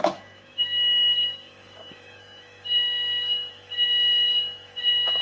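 A sharp click, then a fire alarm siren sounding in steady high-pitched tones, four of them, each under a second long with short gaps between. The siren sounds because its timer switch has been set to permanent on.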